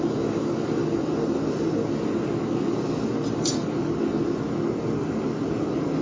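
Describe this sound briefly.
Gas burner of a home-made furnace running steadily at full heat while copper melts in the crucible.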